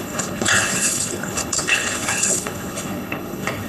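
Steel spoon clinking a few times against a steel pot while sugar is spooned into the milk.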